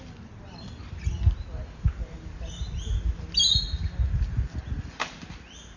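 Musk lorikeets giving a few brief shrill screeches, the loudest about halfway through, over a low rumble.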